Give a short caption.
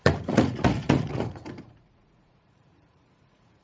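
Knocking and banging on a wooden door.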